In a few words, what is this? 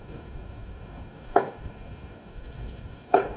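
knife chopping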